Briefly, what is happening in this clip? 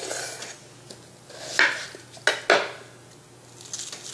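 About five sharp, unevenly spaced knocks of a kitchen knife on a wooden cutting board as a small onion is cut in half, with faint rustling as its papery skin is peeled off by hand.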